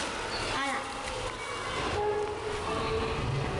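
Noisy room tone with a low rumble and scattered children's voices.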